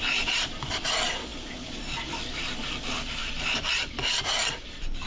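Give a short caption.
Cleaver blade scraping along the thick skin of sturgeon fillets against a wooden chopping block as the skin is cut away from the flesh: a long run of irregular scraping strokes.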